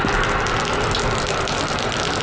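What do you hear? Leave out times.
Boeing 737-400 CFM56 jet engines on the landing rollout and taxi.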